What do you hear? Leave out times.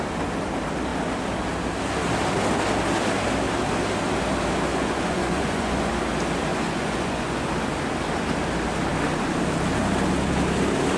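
Heavy rain and rushing floodwater hissing steadily, swelling louder at times.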